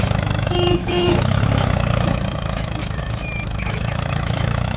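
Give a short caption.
Engine sound of a small tractor running steadily, with a rapid, even chugging.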